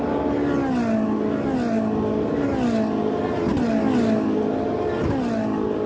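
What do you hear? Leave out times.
Racing car V8 engines of a pack of Ferrari 458 Challenge cars, heard at high revs, loud and continuous.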